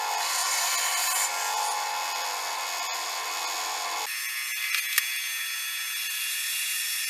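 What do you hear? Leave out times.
A benchtop bandsaw running and cutting a small wooden piece, in several abruptly joined stretches.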